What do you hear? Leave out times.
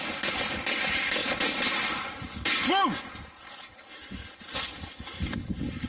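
People running through bush.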